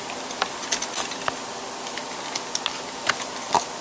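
Scattered light clicks and taps of an AR-15's front and rear takedown pins being pushed out of the receiver, the loudest about a second in.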